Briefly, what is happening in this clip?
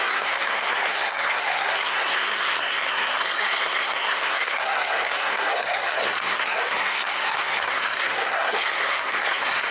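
Large theatre audience applauding steadily, with a few voices calling out above the clapping.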